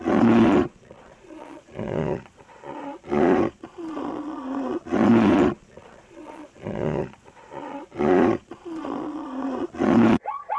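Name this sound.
animal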